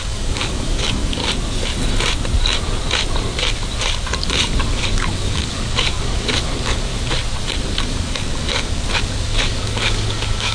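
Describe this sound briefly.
A fibrous strip of wild kudzu root split apart by hand, giving a few sharp crackles.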